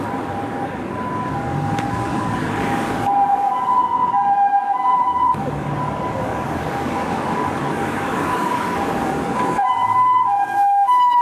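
Japanese ambulance two-tone siren, a high and a lower tone alternating over and over (the 'pee-poh' pattern), with street traffic noise underneath. The background noise changes abruptly a few times.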